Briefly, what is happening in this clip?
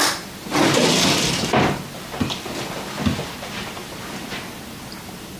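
A kitchen drawer sliding open and shut, with a clatter of utensils as a spoon is fetched, ending in a sharp knock. A few faint clicks follow.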